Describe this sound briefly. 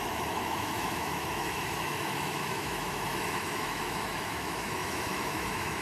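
Boeing 737 airliner's twin jet engines running steadily at low taxi power as the aircraft turns on the runway: an even rushing hum with a whine in it, unchanging in loudness.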